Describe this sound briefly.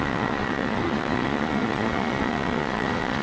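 HDPE/PP film recycling extrusion line running: a loud, steady machine noise with a constant high-pitched whine over it.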